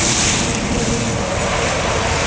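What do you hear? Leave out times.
Dry fallen leaves rustling and crackling as two dogs nose and step through a leaf pile.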